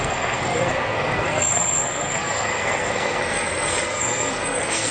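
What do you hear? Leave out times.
Steady drone of fire apparatus engines running at the scene.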